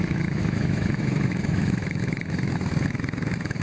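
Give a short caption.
Racing kart engine at full race pace.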